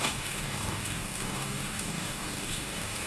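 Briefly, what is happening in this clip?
Masoor dal pakoras frying in hot oil in a metal kadai: a steady sizzle, with the scrape and clink of a steel spatula against the pan as the fritters are turned.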